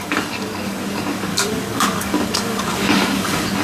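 A Pocky biscuit stick being bitten and chewed: scattered crisp crunches at irregular intervals, about every half second, over a faint steady hum.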